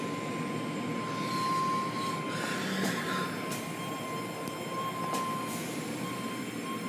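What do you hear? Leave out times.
Automatic tunnel car wash in operation: cloth brushes and water spray swishing over a car as the machinery runs, with a steady whine throughout and a few faint clicks.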